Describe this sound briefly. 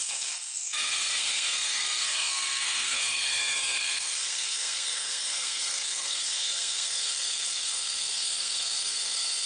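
Handheld angle grinder running and grinding into a metal rod clamped in a vise.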